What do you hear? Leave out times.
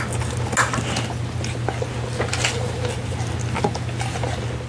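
A husky gnawing and crunching on a Purina Busy Chewnola chew treat, with scattered sharp cracks as it bites down.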